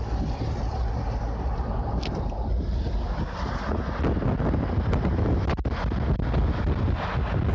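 Road and engine noise of a moving car heard from inside, with wind rushing over the microphone; the wind noise grows fuller and a little louder about three seconds in.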